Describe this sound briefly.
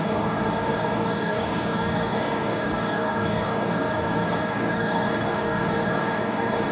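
Light Armored Vehicle's diesel engine running at a steady pitch.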